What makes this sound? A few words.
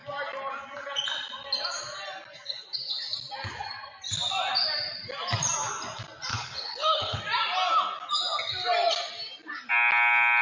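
scoreboard horn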